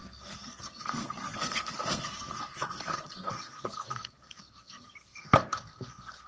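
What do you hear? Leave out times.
A cow slurping and munching wet feed from a plastic bucket.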